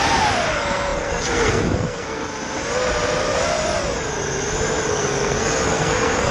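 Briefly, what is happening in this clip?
QAV-R 220 racing quadcopter's brushless motors and propellers whining under a rush of air noise, the pitch rising and falling with throttle, with a few short drops where the throttle is chopped.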